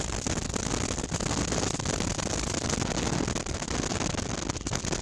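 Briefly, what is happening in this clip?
Riding on a 2019 Suzuki V-Strom 650, its 645 cc V-twin engine running under a steady rush of wind over a helmet-mounted camera microphone.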